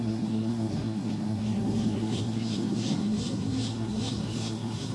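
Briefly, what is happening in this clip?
Birds calling, with scattered short chirps over a steady low hum.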